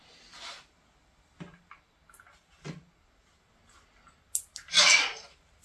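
Mostly quiet handling of a bare circuit with a few faint clicks, then near the end a sharp click of a tactile switch and a short recorded sound played through a small speaker on a sound-playback module.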